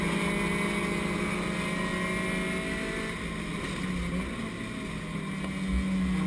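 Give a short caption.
Race car engine heard from inside the stripped cabin, running steadily at high revs.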